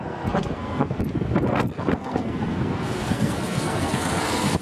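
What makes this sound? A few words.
wind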